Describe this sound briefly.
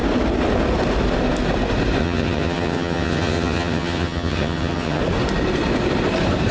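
A six-unit lash-up of diesel-electric locomotives (EMD SD70ACe and SD40-2, GE C40-9, ES40DC and C40-8W) running past under power.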